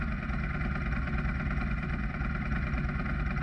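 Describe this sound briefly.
Motorcycle engine idling steadily.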